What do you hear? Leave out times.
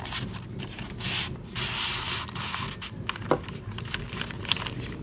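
Paper being handled, folded and creased by hand, rustling and crinkling, with short irregular clicks and scrapes throughout.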